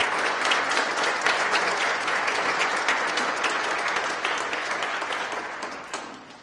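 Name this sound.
audience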